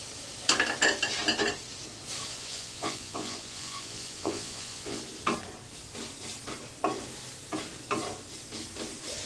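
Spices being stirred into a masala frying in mustard oil in a kadai: a utensil scrapes and clinks against the pan in irregular strokes over a low sizzle.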